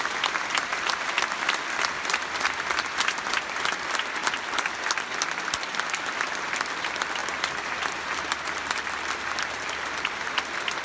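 Large stadium crowd applauding: dense, steady clapping from many hands.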